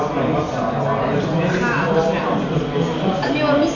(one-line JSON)
{"title": "Poznan, Wilda district, Spot galery - after meeting", "date": "2015-09-11 19:37:00", "description": "people talking after a meeting in a specious room in Spot. in one of the groups Chris Watson is explaining how a high frequency detector works. (sony d50)", "latitude": "52.39", "longitude": "16.92", "altitude": "60", "timezone": "Europe/Warsaw"}